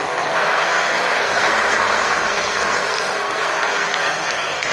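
Parasport Fun-Alu 125 paramotor's engine and propeller droning steadily in flight.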